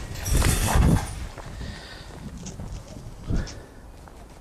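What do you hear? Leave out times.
Footsteps on rough, overgrown ground.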